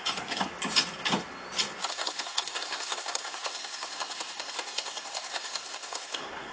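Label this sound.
hand tools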